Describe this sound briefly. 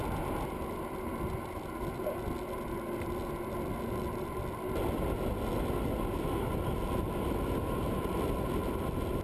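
Wind and road rush on a bicycle-mounted GoPro during a fast downhill ride, a steady loud roar of air over the camera with tyre noise underneath.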